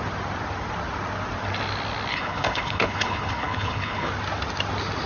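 Scissors snipping through a plastic drinking straw: one sharp snip about two and a half seconds in, then two lighter clicks just after.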